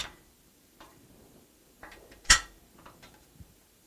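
Box-end wrench tightening a steel nut on a steel rack frame: a short scrape as the wrench turns at the start, faint ticks, then one sharp metal clink about two and a half seconds in.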